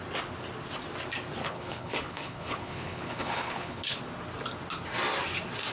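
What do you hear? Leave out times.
Close-miked chewing and mouth sounds of a person eating rice vermicelli noodles with grilled pork and raw vegetables, with many short, soft clicks and smacks scattered irregularly, over a faint steady hum.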